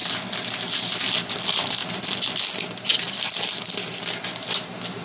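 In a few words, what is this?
card pack wrapper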